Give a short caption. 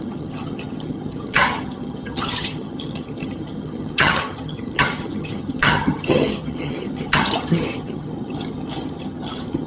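Stainless steel dog bowls clanking on a wooden floor and water splashing as a dog noses and paws at its water bowl.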